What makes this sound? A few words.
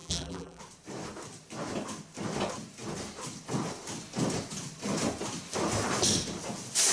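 cardboard boxes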